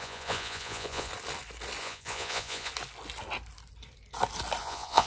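Packaging crinkling and rustling as items are handled and unwrapped, with many small crackles and a short lull about two-thirds of the way through.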